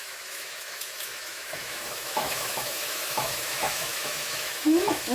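Chicken sizzling as it fries in a pan, a steady hiss. From about two seconds in, metal tongs click and scrape against the pan.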